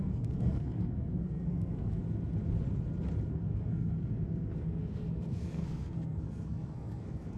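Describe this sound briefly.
Cummins ISL9 diesel engine of a NABI 40-SFW transit bus heard from on board, running with a steady low drone.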